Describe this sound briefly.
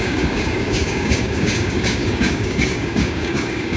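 Freight train of open-top gondola wagons rolling past close by: a steady rumble with a continuous irregular clatter of wheels clicking over the rail joints.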